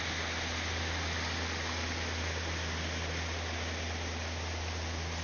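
Waterfall: water rushing steadily over rock ledges, with a steady low rumble beneath.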